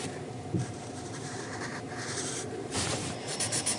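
Sharpie marker scratching over sketchbook paper while colouring in. It moves in soft strokes and then quickens into rapid back-and-forth strokes near the end.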